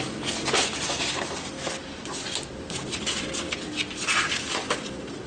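Sheets of paper stickers rustling and sliding against each other as they are picked up and leafed through, in a string of short, uneven crackles.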